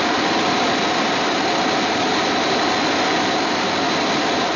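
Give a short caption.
Helicopter in flight heard from inside the cabin: a steady engine and rotor drone with a constant high whine.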